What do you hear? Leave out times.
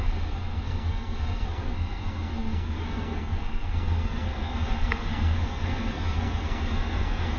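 Wind buffeting the microphone of a camera moving downhill on a road, a continuous uneven rumble with rolling road noise beneath it.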